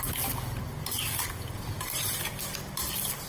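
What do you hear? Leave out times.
Metal spoon stirring raw prawns and egg in a stainless steel bowl, clinking and scraping against the bowl over and over.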